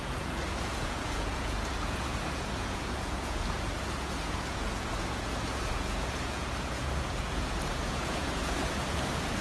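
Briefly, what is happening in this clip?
Fast river water rushing over stones: a steady, even rush with a low rumble underneath.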